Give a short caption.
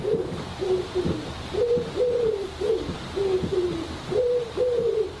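A pigeon cooing in a long run of low, repeated notes over the steady hiss of heavy rain.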